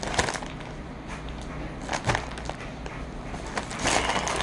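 Clear plastic zip bag being squeezed and crinkled by hand to push the air out, with a couple of light knocks, one about half a second in and one just past two seconds, and louder crinkling near the end.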